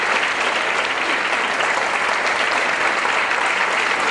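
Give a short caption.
Audience applauding steadily throughout.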